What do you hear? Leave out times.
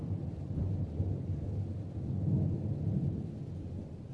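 Thunder following a lightning flash.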